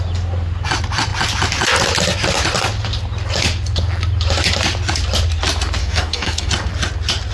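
Airsoft guns firing: irregular runs of sharp clicks, densest about two seconds in, with further short clusters later.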